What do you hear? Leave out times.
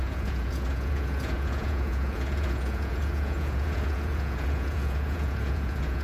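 Military truck engine running, heard from inside the cab as a steady, loud low drone.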